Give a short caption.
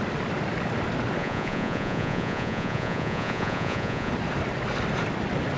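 Steady rush of wind on the microphone and water.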